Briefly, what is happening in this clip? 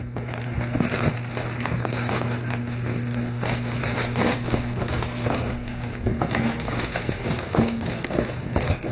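Plastic shipping mailer crinkling and rustling in irregular bursts as it is handled and cut open with scissors.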